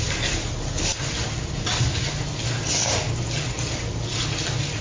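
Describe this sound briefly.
A spoon scraping and clinking in a bowl as shredded corn is mixed, in short, soft strokes. A steady low hum runs underneath.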